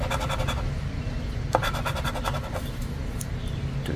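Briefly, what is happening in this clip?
A metal casino-chip-style scratcher coin scraping the coating off a scratch-off lottery ticket, in about four short bursts of rapid strokes.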